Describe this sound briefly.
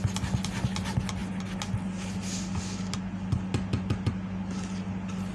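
Fireworks going off.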